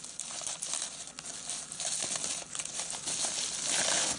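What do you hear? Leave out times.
Bubble wrap crinkling and rustling as hands unwrap a packed item, in irregular crackles.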